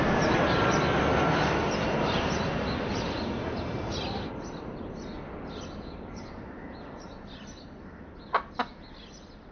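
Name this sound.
rooster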